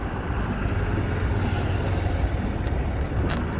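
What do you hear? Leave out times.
Motorcycle engine running under steady wind rumble while riding in slow traffic behind a box truck.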